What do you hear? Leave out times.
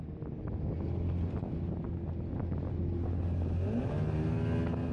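Evinrude outboard motor driving a deck boat at speed.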